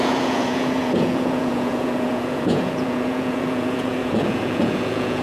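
A steady low hum with four short, soft knocks, the first about half a second in and the last two close together near the end.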